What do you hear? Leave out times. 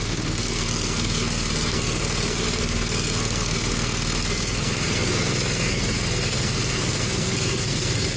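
Small gasoline engine of a mini NASCAR-style go-kart running steadily while driving along a paved road, with a rush of road and wind noise over it.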